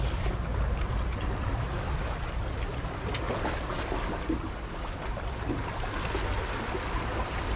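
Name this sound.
sea waves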